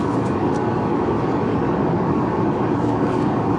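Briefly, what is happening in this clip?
Steady airliner cabin noise of jet engines and airflow at cruising altitude.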